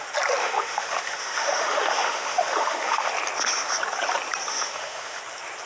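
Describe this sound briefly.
Water lapping and splashing against the hull of a small fishing boat, uneven and soft, with scattered sharp clicks and knocks from handling the rod and reel.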